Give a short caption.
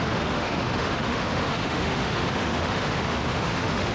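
Beas River rapids: fast mountain water rushing over boulders, a steady, unbroken rush of white water.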